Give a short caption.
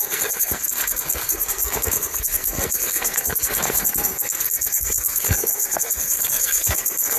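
Meadow insects, crickets or grasshoppers, chirping in a fast, even, high-pitched train of pulses, with soft rustling and footsteps as the walker moves through tall dry grass.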